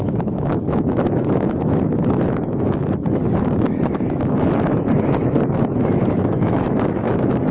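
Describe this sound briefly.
Wind buffeting the microphone in gusts, over the steady drone of a large radio-controlled model triplane's engine flying overhead.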